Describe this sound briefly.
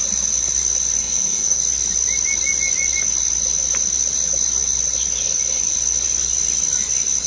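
Steady high-pitched insect drone with short, high bird chirps and brief whistles coming and going.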